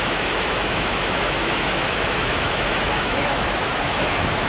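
Heavy rain falling steadily onto wet concrete pavement.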